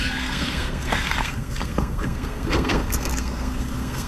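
Water lapping and splashing lightly against a kayak's hull, with small scattered ticks over a low steady rumble.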